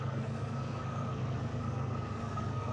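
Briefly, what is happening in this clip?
Double-stack container freight cars rolling past: a steady heavy rumble of wheels on rail.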